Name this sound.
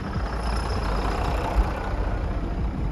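diesel railcar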